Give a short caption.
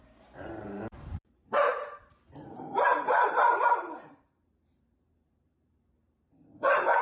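Border collie barking in separate bursts.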